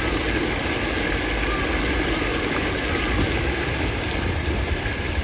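Steady outdoor background noise: an even hiss with a low rumble, no distinct bird calls.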